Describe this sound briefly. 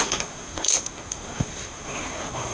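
Coloured pencil scribbling on sketchbook paper: a faint, steady scratching.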